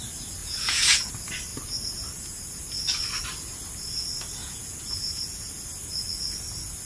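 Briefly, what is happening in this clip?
Insects chirping faintly in a steady, repeating pulsed rhythm.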